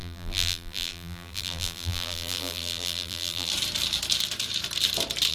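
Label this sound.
water splashing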